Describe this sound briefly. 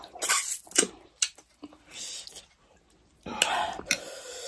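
Close-up mouth sounds of people eating: irregular chewing, lip smacks and crunches as raw red pepper is bitten and chewed with rice.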